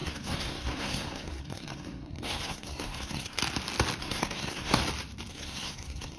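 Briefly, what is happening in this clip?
Plastic packaging crinkling and rustling in irregular bursts as hands rummage in a plastic courier mailer bag and handle a kitchen towel in its clear plastic wrap.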